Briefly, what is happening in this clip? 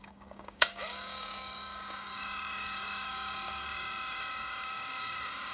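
Olympus Trip 505 compact film camera.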